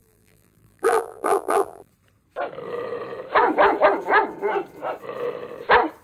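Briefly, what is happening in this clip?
Puppies barking and growling as they play-fight.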